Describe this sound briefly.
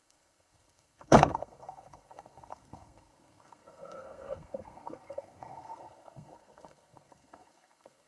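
A band-powered speargun firing underwater.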